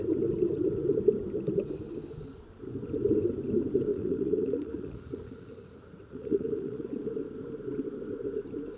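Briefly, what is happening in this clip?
Scuba diver breathing through a regulator underwater: a short hiss on each inhale.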